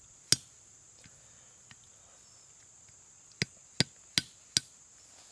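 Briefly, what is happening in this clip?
The head of a tomahawk tapping a roasted hickory nut held on a stone to crack its hard shell.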